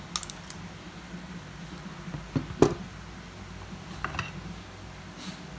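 Light clicks and knocks of metal V-brake arms being handled and set on a plastic kitchen scale, with the loudest knock about three seconds in.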